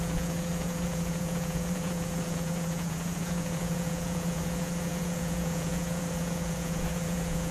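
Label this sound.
hum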